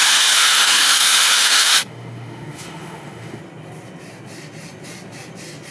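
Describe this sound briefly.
Angle grinder with a sanding disc running steadily under load as it sands down a wooden knife handle.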